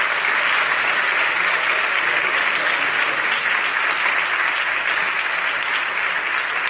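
Audience applauding, steady dense clapping that eases a little near the end.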